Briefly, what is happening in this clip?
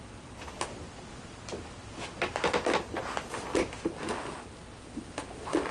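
Scattered small knocks and clicks.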